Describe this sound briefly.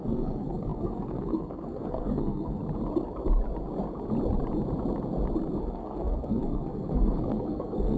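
Muffled underwater water noise picked up by a camera beneath the surface.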